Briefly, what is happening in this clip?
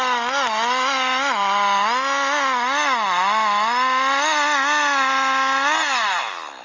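Two-stroke chainsaw at full throttle cutting into a large tree trunk, its engine pitch repeatedly dipping and recovering as the chain bogs in the cut.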